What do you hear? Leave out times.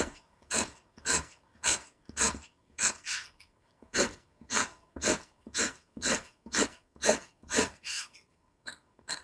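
Seria 100-yen glass pen nib scratching on Midori MD Cotton paper.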